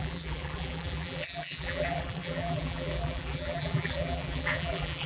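Near quiet outdoors with faint birds calling: a few short, high chirps here and there and a quick run of about seven soft, lower notes in the middle.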